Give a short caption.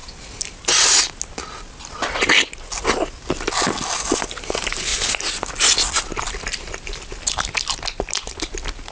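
Close-miked eating sounds of a person chewing, smacking and slurping mouthfuls of spicy hotpot.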